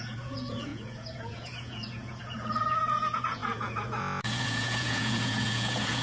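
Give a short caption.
Gamefowl rooster crowing.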